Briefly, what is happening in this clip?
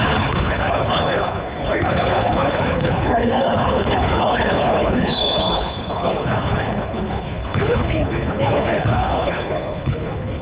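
Indistinct chatter of players in a reverberant sports hall, with a basketball bouncing on the court in scattered knocks and a couple of brief high squeaks.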